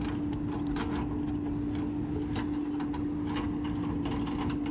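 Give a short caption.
JCB backhoe loader's diesel engine running steadily under load with a constant drone. Scattered knocks and clatter come from the bucket digging through soil and stones.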